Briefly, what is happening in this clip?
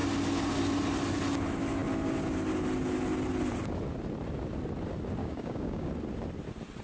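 Mercury OptiMax outboard running at high speed on a bass boat, a steady engine tone under wind buffeting the microphone and spray rushing off the hull.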